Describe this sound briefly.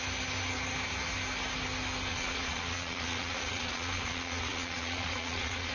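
Small electric blender with a top-mounted motor running continuously, blending cashew nuts and water into cashew milk. It gives one steady, even hum.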